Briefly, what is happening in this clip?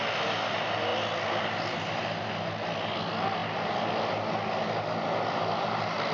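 Airbus A380-800 jet engines at takeoff thrust during the takeoff roll.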